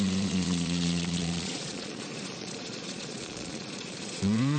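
Tofu cubes sizzling in hot oil in a frying pan, a steady hiss. A low steady humming note sounds over it for the first second and a half and comes back about four and a half seconds in.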